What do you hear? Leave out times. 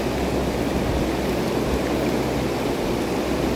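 A shallow river running over stones: a steady rushing of water.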